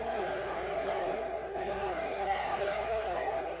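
Steam locomotive chime whistle blowing one long blast: a chord of several tones held steady, sagging slightly in pitch partway through.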